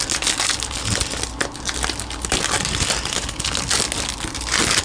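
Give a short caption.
Thin plastic wrapping crinkling and tearing, with scattered light clicks and taps as trading cards and plastic card holders are handled.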